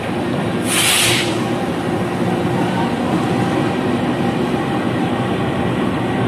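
KAI CC 206 diesel-electric locomotive running slowly past during shunting, a steady engine drone, with a loud half-second burst of hissing compressed air about half a second in.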